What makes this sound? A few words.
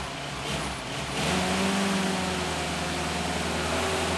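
jeep engine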